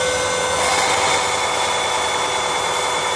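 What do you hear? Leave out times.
Bosch belt sander running with a steady motor whine.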